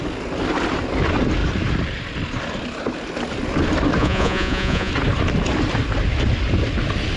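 Mountain bike rolling fast over rough rock: steady tyre noise with frequent knocks and rattles from the bike, getting louder about halfway through.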